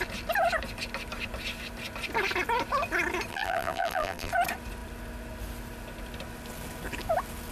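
A spatula stirring peanuts through melting sugar in a pan: the peanuts click and scrape against the pan and the spatula squeaks on the pan's surface. The stirring stops about four and a half seconds in, leaving only a faint hiss and an odd click.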